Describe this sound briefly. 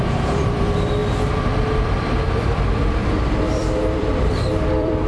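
Diesel-hauled commuter train with multilevel coaches pulling past. The locomotive's engine note climbs steadily as it accelerates, under a heavy rolling rumble.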